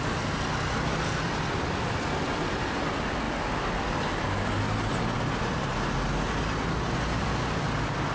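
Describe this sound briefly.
Road traffic: a steady hum of vehicle engines and road noise, with low engine drones swelling and fading several times as vehicles pass.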